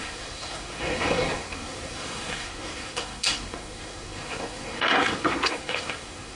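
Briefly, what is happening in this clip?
Irregular clicks, snaps and scrapes of a Toshiba Satellite C660D laptop's plastic case and keyboard being pried and handled with hand tools.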